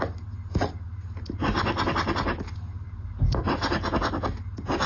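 Scratch-off lottery ticket being scratched: runs of quick scraping strokes over the latex coating, in short bursts with brief pauses between them.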